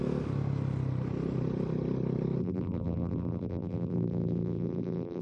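Motorcycle engine running steadily at low speed, heard from on the bike, over a haze of wind and road noise.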